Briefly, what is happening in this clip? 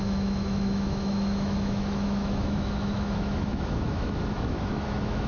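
Radio-controlled model airplane's motor and propeller heard from a camera mounted on the plane: a steady hum over wind rushing across the microphone.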